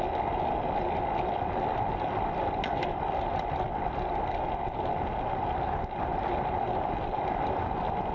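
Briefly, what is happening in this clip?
Steady rushing noise of a bicycle ride picked up by a GoPro action camera, with scattered small clicks and rattles.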